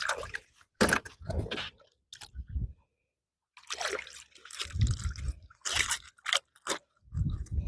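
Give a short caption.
Wet squelching and crunching noises in short bursts, broken by several abrupt silences.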